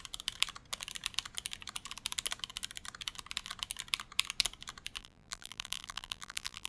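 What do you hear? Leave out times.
Fast typing on mechanical keyboards with linear switches.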